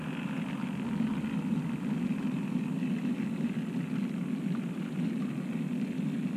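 OO gauge model cattle wagons rolling past on the track: a steady low rumble of wheels on rails.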